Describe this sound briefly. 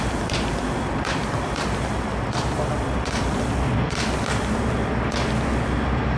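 Ground firework fountains burning.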